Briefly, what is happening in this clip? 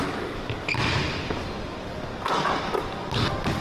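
Basketball bouncing on a hardwood gym floor.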